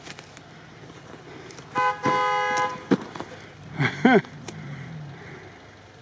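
A car horn sounds once, a steady toot lasting about a second. A short call that rises and falls in pitch follows a second or so later.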